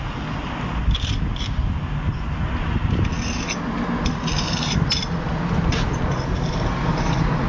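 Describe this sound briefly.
Continuous rasping scrape on a hard surface, with many sharp clicks and knocks scattered through it.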